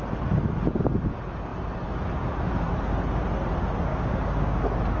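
Wind buffeting the microphone, with a few stronger gusts about a second in, over a low steady rumble.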